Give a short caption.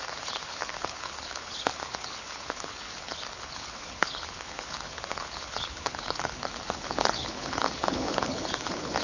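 Rain falling steadily, with many sharp clicks of drops hitting a nearby surface.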